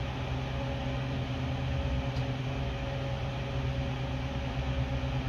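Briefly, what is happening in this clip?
A fan running with a steady hum and an even hiss.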